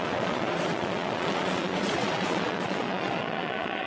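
Steady crowd noise in an ice hockey arena, an even rush with no single voice standing out.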